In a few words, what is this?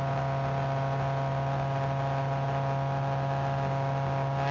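rally car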